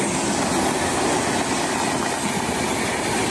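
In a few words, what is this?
train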